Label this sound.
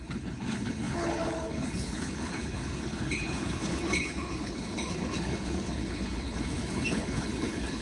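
train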